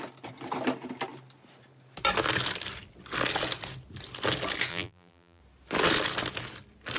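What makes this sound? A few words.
slime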